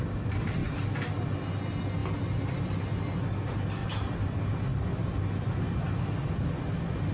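Steady low rumble of background machinery or traffic noise, with a few sharp clicks of a metal spoon against a ceramic plate.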